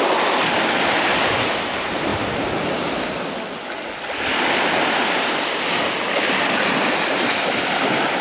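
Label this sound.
surf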